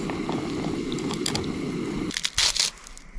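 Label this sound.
dried seaweed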